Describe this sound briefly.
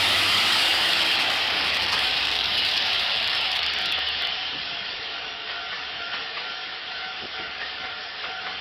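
A locomotive-hauled Taiwan Railway local train passing over a level crossing.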